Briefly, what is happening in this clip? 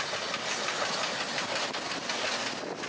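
1908 GWR steam rail motor No. 93 running slowly into the platform and past close by: a steady rumble of the steam railcar on the track, with its wheels clicking over rail joints.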